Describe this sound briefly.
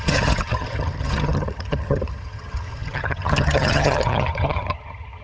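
Small sea waves surging up a sandy beach and washing right over a camera at the water's edge.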